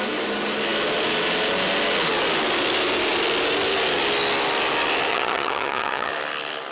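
A pack of longtrack racing motorcycles at full throttle off the start, several engine notes rising and sliding together. The sound falls away about six seconds in as the bikes draw off down the track.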